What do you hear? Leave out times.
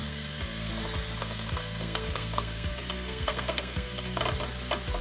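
Chopped onion and ground beef sizzling in a hot nonstick frying pan, with a spatula scraping and tapping the pan as it is stirred.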